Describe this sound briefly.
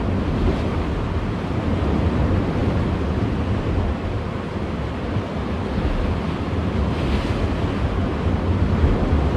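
Sea waves breaking and washing around the rocks of a rocky shoreline, a steady rush of surf that swells and eases as each set comes in.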